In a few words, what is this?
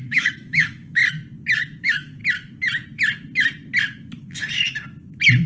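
cockatiel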